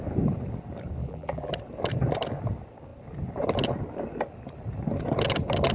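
Mountain bike rolling fast down a dirt forest trail: wind buffets the microphone over the rumble of the tyres on the ground. Groups of sharp rattles and clicks from the bike jolting over bumps come about two seconds in, again near four seconds, and thickest near the end.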